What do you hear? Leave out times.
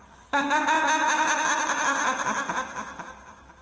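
A woman's voice doing the cackling laugh of a kuntilanak, the female ghost of Indonesian folklore.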